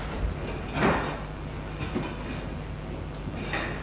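A constant electrical hiss with a thin high whine from the recording chain, with a short scrape that falls in pitch about a second in and fainter brief scuffs near the start and near the end, as people settle in the room.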